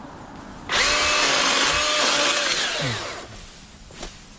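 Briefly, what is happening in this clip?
Milwaukee M18 Fuel 2727-20 battery-powered brushless chainsaw cutting through branches in three bursts, its motor whine wavering in pitch as the chain bites into the wood.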